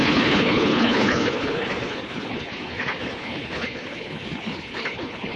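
Electric locomotive and passenger coaches passing at speed. A steady hum from the locomotive is loudest at the start, then the coaches roll by with rhythmic clickety-clack of wheels over rail joints, gradually fading.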